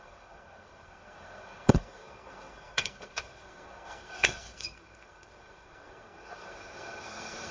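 Small objects handled on a workbench: a handful of short sharp clicks and knocks, then a steady hiss that builds near the end.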